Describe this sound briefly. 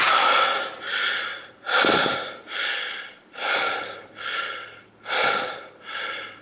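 A man panting hard.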